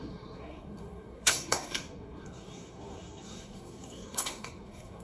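A few short, sharp clicks over quiet room tone: two close together about one and a half seconds in, and one more about four and a half seconds in.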